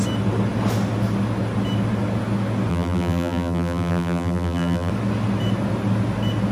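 Steady low hum of a running 2000 W handheld fiber laser welding machine, with about six short high beeps from its touchscreen control panel as keypad keys are tapped.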